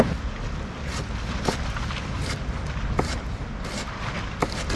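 Kitchen knife dicing a tomato on a plastic cutting board: about seven short knocks of the blade against the board, unevenly spaced, over a steady low rumble.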